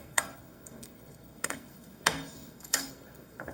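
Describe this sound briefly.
Metal spoon stirring hominy and greens in liquid in a metal pot.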